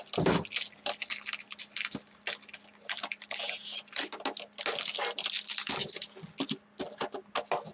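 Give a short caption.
Handling noises as a sealed trading-card box is opened and a metal tin is taken out and its lid lifted: a busy run of clicks, scrapes and rustles of cardboard, wrapper and tin.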